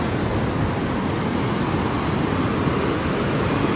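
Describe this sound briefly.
Steady rushing noise of a swollen, fast-flowing river in flood.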